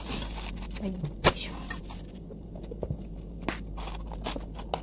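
Scattered light clicks and taps of fried chicken, paper and tableware being handled on a table, over a steady low hum.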